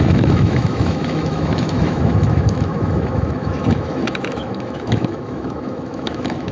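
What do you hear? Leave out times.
Footsteps scuffing and crunching on a gritty concrete path, in irregular knocks over a steady rustling haze.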